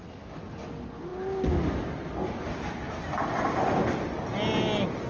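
Busy bowling alley: a steady rumble of balls rolling down the lanes and the pin machinery, with voices calling out over it.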